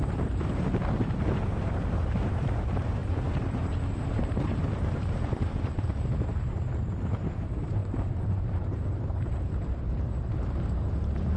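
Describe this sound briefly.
Open off-road vehicle driving along a rough dirt trail: a steady low engine and tyre rumble over gravel, with wind buffeting the microphone.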